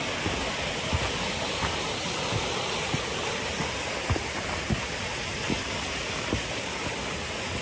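Steady rushing hiss of a woodland stream and waterfall. Over it come soft, low thumps at a walking pace, footsteps on the stream path.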